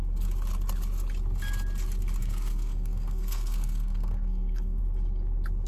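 Steady low hum of a car's engine and cabin, with scattered crunching and chewing of food close to the microphone. A short high beep sounds twice, about one and a half seconds in and near the end.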